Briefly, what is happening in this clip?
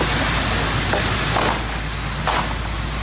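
Loud, steady sawmill machinery noise from a chain transfer conveyor carrying sawn cottonwood boards, with frequent knocks and clatter of the boards on the chains.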